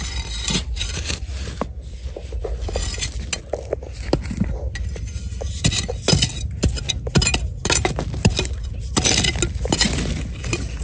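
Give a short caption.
Many sharp clinks and clicks of small hard objects knocking together. They come in two busy spells.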